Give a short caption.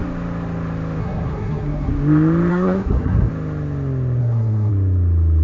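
Land Rover Defender P400's 3.0-litre turbocharged inline-six running through a QuickSilver performance exhaust with active valves.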